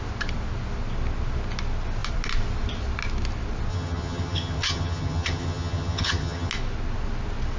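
Sharp plastic clicks and knocks from a rear-view-mirror phone holder being turned and adjusted with a phone clamped in it, about ten scattered irregularly, over a steady low hum.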